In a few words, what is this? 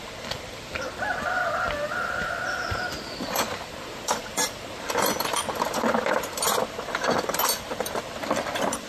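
hand tools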